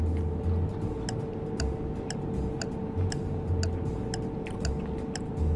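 Clock-like ticking, about two ticks a second, over a steady hum, with irregular low thumps of chewing underneath.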